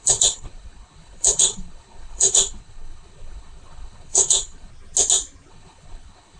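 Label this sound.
computer mouse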